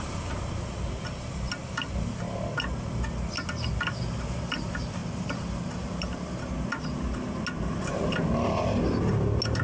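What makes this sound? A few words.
car engine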